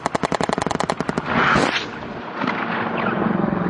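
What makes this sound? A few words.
machine gun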